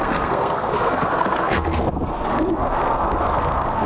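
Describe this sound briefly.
Seawater splashing and sloshing over a waterproof action camera at the water's surface, in a loud, steady wash.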